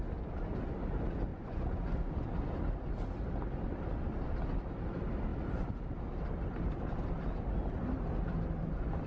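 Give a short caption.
Wind rushing over the microphone on top of the engine and road noise of a moving vehicle, loud and steady.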